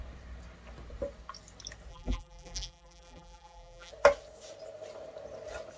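Silicone spatula stirring a wet mixture of dried fruit and tea in a stainless steel saucepan: soft squelching with scattered clicks of the spatula against the pan, and one sharper knock about three and a half seconds in. A faint steady hum runs from then on.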